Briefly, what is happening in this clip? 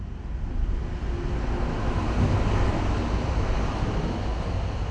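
Outdoor city street noise: a steady, rumbling wash of wind on the microphone mixed with traffic.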